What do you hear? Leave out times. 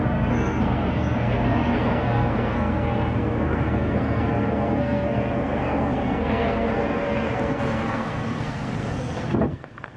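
Helicopter flying low overhead: a steady rotor and turbine sound with a strong low hum, slowly fading as it moves away.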